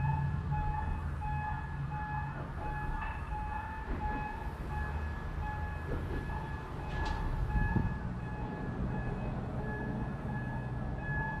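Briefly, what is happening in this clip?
Steam locomotive C58 363 of the Paleo Express, with its train, rumbling steadily as it rolls slowly away into the depot. A steady, pulsing high tone sounds over the rumble throughout, with a few light knocks.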